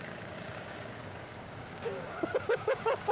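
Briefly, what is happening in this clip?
BMW F 800 GS parallel-twin engine running steadily at idle.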